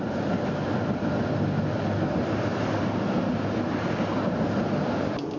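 Loud, steady rumbling noise of a moving vehicle, easing slightly about five seconds in.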